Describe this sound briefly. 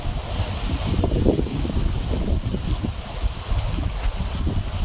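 Wind buffeting a phone's microphone outdoors.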